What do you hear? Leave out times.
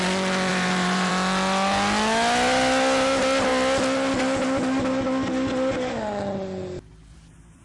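Car engines held at high revs during burnouts with the rear tyres spinning and squealing, over several cut-together clips. The first is a Mercedes C63 AMG's V8 at a steady high rev.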